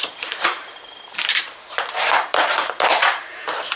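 Folded card stock being handled and slid across a paper grid mat: a series of short, papery scrapes and rustles, about half a dozen in all.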